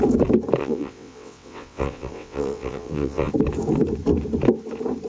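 Wind rumbling on the microphone and water sloshing against a fishing kayak's hull, with scattered knocks and clicks from the boat and gear.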